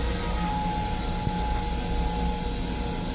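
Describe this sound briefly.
A few clicks.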